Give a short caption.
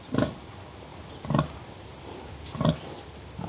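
Pigs grunting.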